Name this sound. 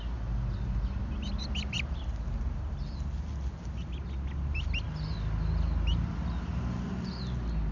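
chicken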